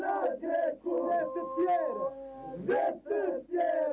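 Albanian Lab men's group singing in polyphony: voices glide and call over a held drone. The singing breaks off briefly about a second in and again near three seconds.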